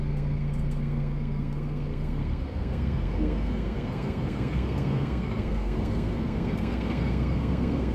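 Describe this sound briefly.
Scania CN230UB bus's 9-litre five-cylinder diesel engine heard from inside the rear of the saloon, pulling the bus along, its note rising and falling with speed and gear changes.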